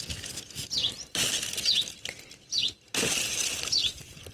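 Axe chopping dry branches into wooden stakes: two sharp strikes, about a second and a half and two and a half seconds in. A small bird chirps repeatedly in the background.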